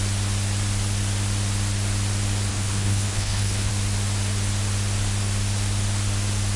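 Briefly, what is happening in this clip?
Steady low electrical hum with a faint higher hum above it, over an even hiss: the background noise of the recording.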